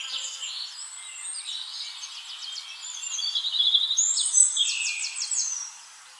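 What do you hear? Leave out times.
Songbirds singing.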